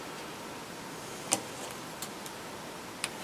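A few faint, sharp clicks at uneven intervals from a plastic model kit sprue being handled, the clearest a little over a second in.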